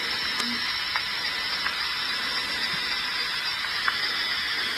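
Police scanner stream playing through an iPhone's speaker, giving a steady hiss of radio static between transmissions, with a few faint ticks.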